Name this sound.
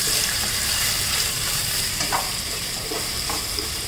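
frying pan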